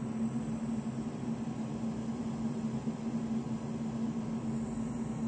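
Steady electrical fizzing with a hum underneath from inside a powered-up HP 5328A frequency counter. It is a fault noise, which the owner believes comes from one of the small transformers rather than the main transformer.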